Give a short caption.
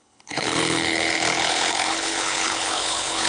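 One-handed Milwaukee reciprocating saw with a jigsaw-style blade cutting through a motorcycle saddlebag lid along a template.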